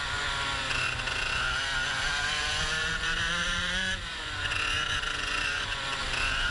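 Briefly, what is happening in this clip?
IAME two-stroke kart engine of a Tonykart racing kart at full throttle, its pitch climbing steadily on each straight and dropping sharply when the driver brakes for the corners, several times over, with a steady low rumble underneath.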